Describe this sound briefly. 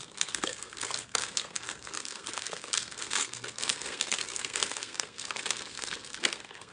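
Clear plastic snack bag crinkling and crackling as it is handled and opened.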